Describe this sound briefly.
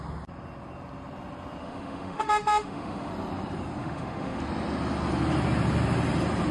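Articulated tipper lorries pass close by one after another, their diesel engines and tyres swelling and fading.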